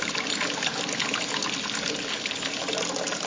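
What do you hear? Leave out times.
Hot, nearly finished maple syrup pouring from an evaporator's ball valve into a wool filter.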